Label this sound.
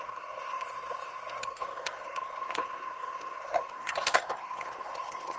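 cooler pads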